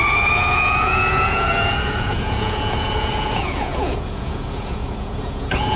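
A siren wailing, its pitch rising slowly and then dropping away about three seconds in. A single knock comes near the end.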